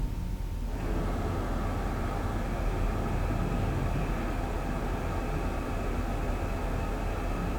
tourists in adjacent room got up early. their bathroom was build into our room, walls made out of plywood. sounds of shower and water flowing in pipes at different pressure. various pounding sounds as they move around their room. the recorder wasn't set to high gain so you can imagine how loud the sound of their shower was. interesting sonic experience in a hotel at five in the morning.